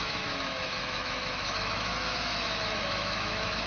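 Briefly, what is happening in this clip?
Detroit 8.2-litre V8 diesel engine of a 1989 GMC TopKick truck idling.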